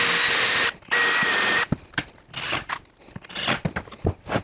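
Power drill with a countersink pre-drill bit boring into wood in two short bursts, the second starting about a second in, followed by scattered light clicks and knocks.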